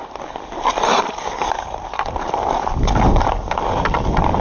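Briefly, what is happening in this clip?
Ice skate blades gliding, carving and scraping across snow-dusted rink ice in a steady run of strokes, with scattered sharp clicks and knocks of hockey sticks.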